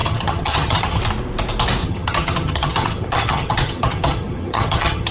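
Typing on a computer keyboard: quick runs of key clicks with brief pauses between them, as a file name is typed in.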